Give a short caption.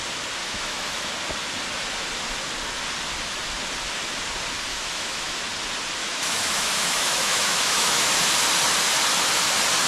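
Henrhyd Falls waterfall: a steady rush of falling water.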